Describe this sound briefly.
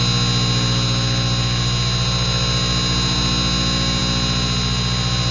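Steady electrical mains hum in the sound system.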